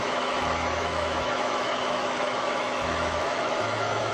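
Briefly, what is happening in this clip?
Handheld hair dryer running steadily, blowing on a wet cat to dry its fur, with an uneven low rumble coming and going underneath.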